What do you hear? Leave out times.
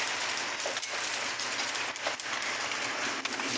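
Hail mixed with rain pelting pavement and grass: a dense, steady patter crowded with sharp ticks from the falling hailstones.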